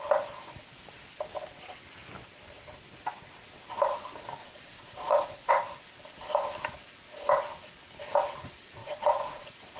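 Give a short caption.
Knife chopping apple pieces on a wooden cutting board.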